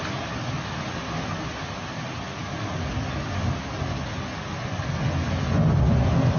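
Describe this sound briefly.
Heavy rain and floodwater rushing down a street, a continuous hiss.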